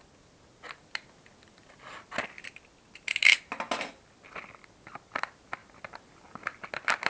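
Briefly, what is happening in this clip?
A utility knife cutting a paper-backed plastic blister pack, and hands handling the packaging: scattered crinkles, scrapes and sharp clicks.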